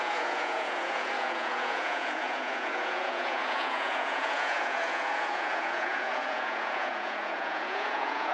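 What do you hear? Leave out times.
Several 360 sprint cars' V8 engines running together on a dirt oval, a dense, steady blend of overlapping engine notes that keep rising and falling in pitch.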